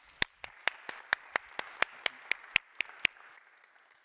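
Audience applauding a speaker, a thin spread of clapping with one set of hands close by striking sharply about four times a second; the applause dies away a little after three seconds in.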